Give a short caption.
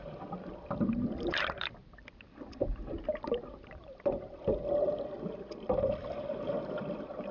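Water sloshing and splashing around an action camera held at and below the lake surface, muffled whenever it goes under, with irregular knocks and a steady hum underneath.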